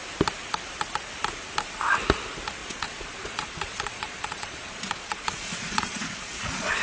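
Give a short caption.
Hands squeezing and crushing ripe red fruit in liquid in a clay pot.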